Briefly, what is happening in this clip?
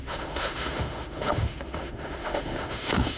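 1991-92 Fleer basketball cards being flipped and slid off a stack one at a time.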